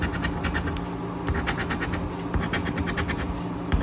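A coin scratching the latex coating off a scratch-off lottery ticket, in short quick strokes that come in several runs with brief pauses between them.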